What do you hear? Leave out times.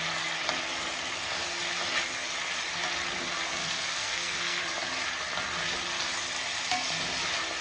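Beef chunks and sliced onions sizzling in hot oil in an enamelled cast-iron Dutch oven, stirred with a wooden spoon.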